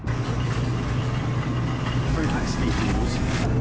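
Indistinct voices over a steady low hum, the background sound of a small grocery store.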